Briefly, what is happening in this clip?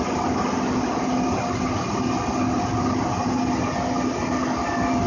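Interior running noise of a Siemens S200 light-rail car in motion: a steady rumble of wheels on rails with a constant low hum, and faint higher whines that come and go.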